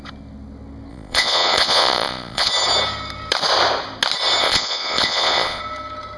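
A shot-timer beep, then a handgun fired about seven times in quick succession at steel plates. Each hit is followed by the clang and ringing of the steel.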